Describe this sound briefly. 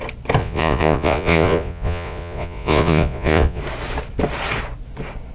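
Cardboard mailing box being opened: a blade slicing along the packing tape, with irregular scraping, scratching and rubbing of tape and cardboard and a few short knocks.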